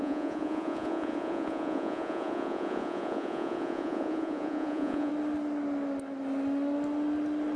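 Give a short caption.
Car engine heard from inside the cabin while driving.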